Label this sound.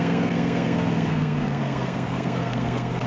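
car engine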